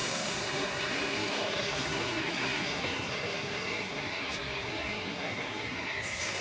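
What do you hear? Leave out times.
Loaded auto rack freight cars rolling past with a steady rumble of steel wheels on rail, and thin, high wheel squeals wavering over it.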